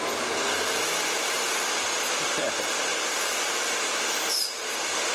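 A 3-horsepower spindle on a small CNC milling machine runs near 6,500 RPM while its end mill cuts a metal plate, making a loud, steady noise with a faint high whine. Much of the noise comes from the cooling fan of the enclosed, drip-proof spindle motor, which turns at almost 11,000 RPM. The noise dips briefly, with a short falling whistle, about four and a half seconds in.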